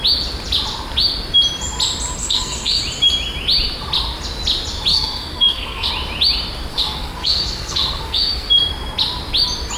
水上, Puli Township, Nantou County - Birds singing
Birds singing, Next to the woods